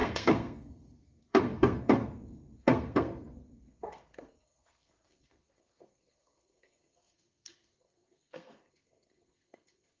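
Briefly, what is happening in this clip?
Wooden boards and strips knocking and clattering as they are handled, in several bursts of rapid knocks.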